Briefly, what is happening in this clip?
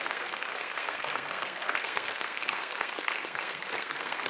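A congregation applauding steadily.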